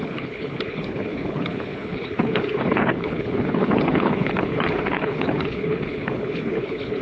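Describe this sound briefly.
Bicycle riding along a surfaced path: a steady rolling noise from the tyres and bike, mixed with wind on the microphone, with occasional short clicks and rattles.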